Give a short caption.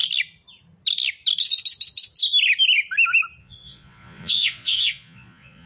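Caged Oriental magpie-robin (kacer) singing loudly in quick succession.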